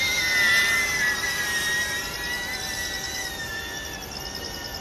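DJI Avata FPV drone's ducted propellers whining in flight, heard from the ground: the pitch rises and the sound swells about half a second in, then slowly drops and fades as the drone dives away. Crickets chirp faintly underneath.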